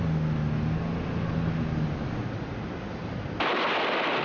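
A battle soundtrack with a steady, engine-like low drone for about the first two seconds. About three and a half seconds in, a sudden, dense, loud noise of gunfire and explosions breaks in and carries on.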